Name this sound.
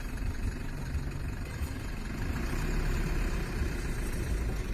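engine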